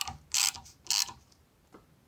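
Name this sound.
ratchet wrench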